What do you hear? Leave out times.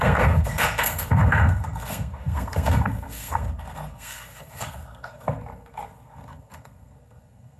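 Plywood cart parts being handled and set in place.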